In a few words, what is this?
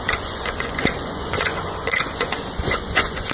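helicoil tool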